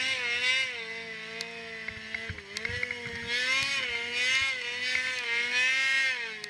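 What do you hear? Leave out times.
Ski-Doo Freeride 800's two-stroke twin engine revving up and down as the snowmobile rides through snow, the pitch rising and falling constantly with the throttle.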